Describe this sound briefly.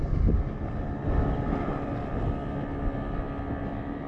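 Wind buffeting the microphone and small waves lapping at a bass boat's hull, under the steady electric whine of the bow-mounted trolling motor, whose pitch shifts now and then.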